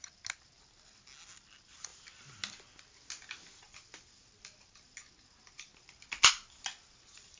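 Plastic GoPro mount parts being handled, with scattered small clicks and one loud sharp snap about six seconds in as a J-hook mount is clipped into a Jaws clamp.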